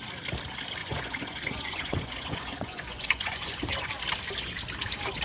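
Spring water trickling in a thin stream from a stone spout and splashing into a rock basin, a steady patter of small drips and splashes.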